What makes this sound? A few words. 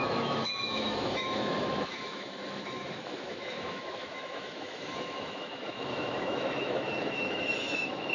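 commuter train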